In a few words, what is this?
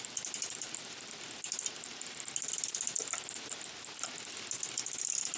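exercise bike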